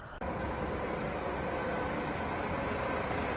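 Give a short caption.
Steady idling of a large truck's diesel engine with faint steady whining tones.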